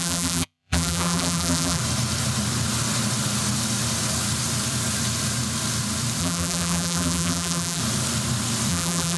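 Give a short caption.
Beef patties and shrimp sizzling steadily on a hot flat-top griddle.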